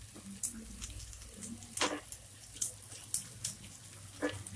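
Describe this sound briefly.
Shredded cabbage sizzling in hot cooking oil in a nonstick frying pan, a steady hiss broken by irregular taps and scrapes of a spatula stirring it against the pan.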